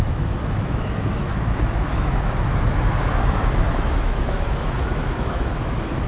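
Street traffic noise: cars passing steadily on the road, a continuous rush of engines and tyres.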